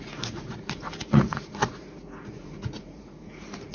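Cardboard tarot deck boxes and cards being handled and set down on a table: a few short taps and rustles, the loudest tap about one and a half seconds in.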